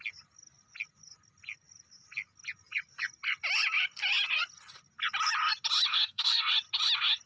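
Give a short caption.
A recording of bush quail calls played as a lure.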